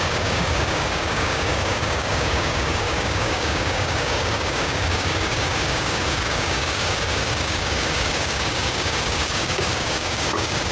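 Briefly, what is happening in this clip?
Steady rain falling, an even hiss.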